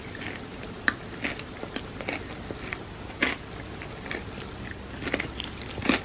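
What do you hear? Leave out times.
A person chewing and biting spoonfuls of chocolate banana nicecream with crunchy toppings, close to the microphone.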